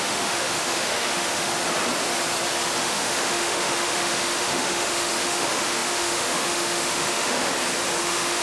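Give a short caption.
Steady loud rushing noise of a factory floor.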